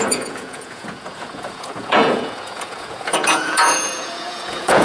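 Strap hooks and metal fittings clanking against a backhoe loader's steel bucket as a ratchet strap is handled. There are some scraping sounds, and three sharp knocks stand out about two, four and five seconds in.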